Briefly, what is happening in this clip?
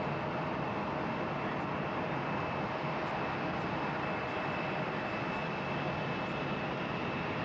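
McDonnell Douglas MD-11 freighter's three jet engines on landing approach and flare.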